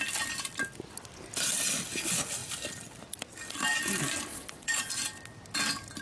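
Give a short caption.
Lumps of charcoal clinking and clattering against the metal of a cast-iron Dutch oven and pan as coals are moved, in repeated short bursts with a faint metallic ring.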